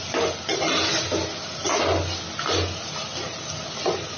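A metal ladle stirring chicken pieces frying in a metal pot, scraping against the pot about six times, loudest about two seconds in, over a low sizzle.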